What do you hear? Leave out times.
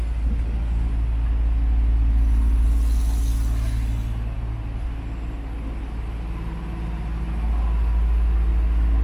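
City street traffic: engines of passing and idling vehicles, among them a delivery box truck, rising and falling in three swells.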